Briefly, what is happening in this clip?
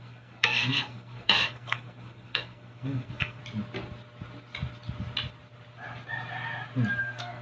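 Eating sounds: a spoon clicking and scraping in a plastic food container, and chewing.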